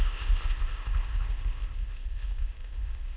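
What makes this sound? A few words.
wind noise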